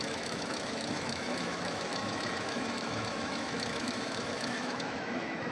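Steady din of a very large crowd filling an open plaza.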